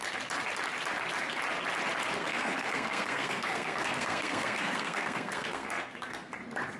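Audience applauding, a dense stretch of clapping that starts at once and dies away near the end.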